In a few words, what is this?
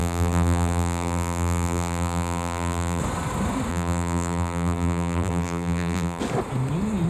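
rumble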